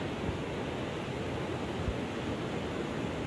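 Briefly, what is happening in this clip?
Steady rushing of a fast, rocky river.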